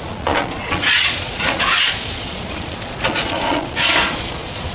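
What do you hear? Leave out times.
Steel spatula and bench scraper scraping across the steel top of a Blackstone 22-inch flat-top griddle as hash brown potatoes are scooped off. It comes as a series of short scrapes at irregular intervals, over a faint steady sizzle.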